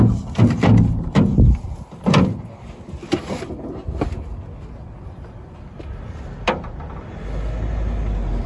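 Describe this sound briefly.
Metal clunks and knocks as the rocker cover is lifted off a Land Rover 2.25 petrol engine and handled.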